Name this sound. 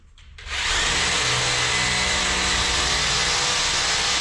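power tool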